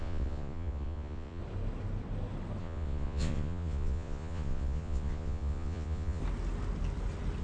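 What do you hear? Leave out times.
Boat engine running with a steady low hum.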